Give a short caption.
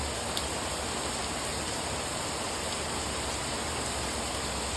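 Rain falling steadily on a wet brick patio and garden plants, an even hiss throughout.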